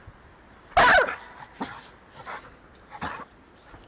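A pit bull–type dog barks once, loudly, about a second in. A few fainter short sounds follow.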